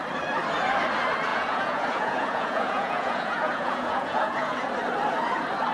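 Laughter following the punchline of a joke, held at an even level.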